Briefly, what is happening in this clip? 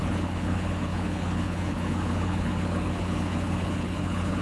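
Heavy construction machine's diesel engine running steadily at an even, unchanging speed.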